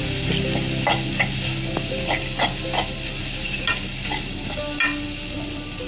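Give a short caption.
Chopped onions and chillies frying in coconut oil in a pan with a faint sizzle, as a metal slotted spoon stirs them, clicking and scraping against the pan several times.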